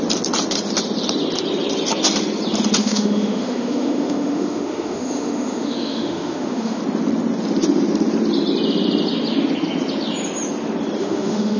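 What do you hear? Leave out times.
A puukko knife with a scandi grind whittling a peeled wooden stick: a steady scraping and shaving.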